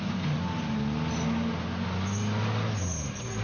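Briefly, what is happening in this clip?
Offroad buggy's engine revving hard under load as it claws through deep mud, the pitch rising and falling.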